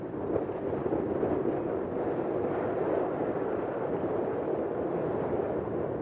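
Jet airliner engine noise, a broad rushing sound that swells about half a second in, holds steady, and eases slightly near the end.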